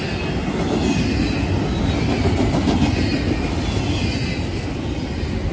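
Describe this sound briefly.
Long intermodal freight train's cars passing close at speed: a steady rumble of wheels on rail.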